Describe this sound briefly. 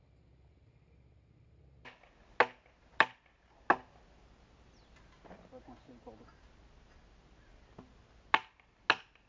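Sharp hammer blows on metal while a rigid fence post is being fitted: three quick strikes.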